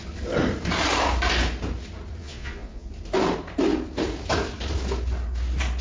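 Tile-laying work: a run of short scrapes and knocks as large porcelain floor tiles and hand tools are shifted and pressed into place, a cluster in the first second and a half and a few separate ones later. A low steady hum runs underneath.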